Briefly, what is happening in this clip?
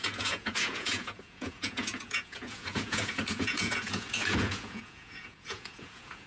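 Steel clinks, taps and scrapes as the brake shoes, return springs and hardware are worked off a rusty drum-brake backing plate.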